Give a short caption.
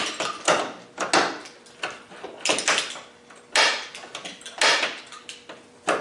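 Land Rover Defender rear door lock and latch being worked over and over, giving a dozen or more sharp mechanical clacks at irregular spacing. The lock is freed up and working again after a squirt of rustproofing lubricant.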